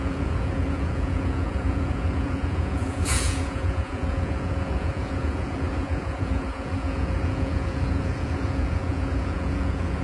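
VIA Rail passenger train standing at the platform, its diesel locomotive idling with a steady low rumble and hum. About three seconds in comes a short hiss of released air from the train's air brakes.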